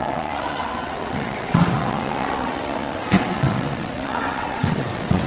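Ball game on an indoor court: five sharp thuds of a ball being struck or bouncing, spread irregularly, over a background of players' voices.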